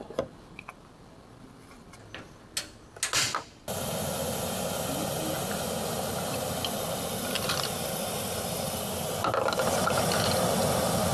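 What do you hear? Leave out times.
Light clicks and taps of a small plastic pot and utensils handled on a toy stove.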